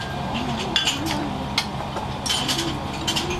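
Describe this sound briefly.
Dishes, pans and cutlery clinking and clattering in a busy restaurant kitchen.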